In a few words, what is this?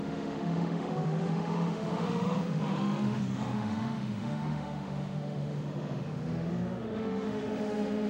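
motorcycle engine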